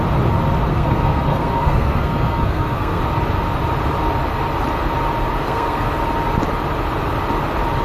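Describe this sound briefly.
SATU automated people-mover car heard from inside the cabin: a steady low running rumble with a constant high whine. It eases a little as the car slows to a stop at a station.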